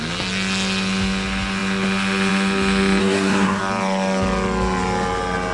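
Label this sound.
model airplane engine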